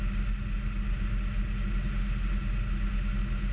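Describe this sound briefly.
Bell 206A helicopter heard from inside its cabin, its turbine engine and rotors running steadily: a loud, even low rumble with a thin steady whine above it.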